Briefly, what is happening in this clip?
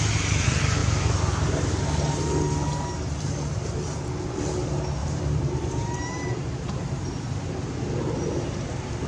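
Steady outdoor background noise, a low rumble like distant road traffic, with a few faint short chirps now and then.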